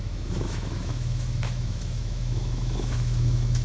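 A ginger Korean shorthair cat purring steadily close to the microphone, a low continuous rumble, with a few faint clicks.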